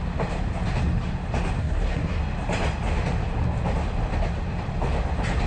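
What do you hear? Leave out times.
KiHa 40-series diesel railcar running at speed, heard from inside the car.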